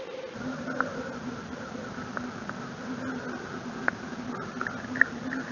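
Underwater sound through an action camera's waterproof housing: a steady muffled hiss with a faint hum, broken by scattered sharp clicks.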